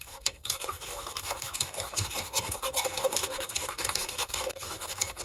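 A wooden stick stirring water in a metal pot: quick, irregular splashing with light ticks of the stick against the pot.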